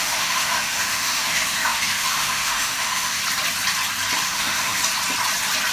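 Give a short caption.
Shower water running in a steady hiss of spray.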